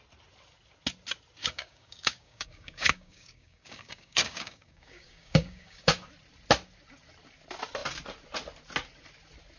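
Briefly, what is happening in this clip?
A knife blade chopping and tapping into an upright bamboo pole.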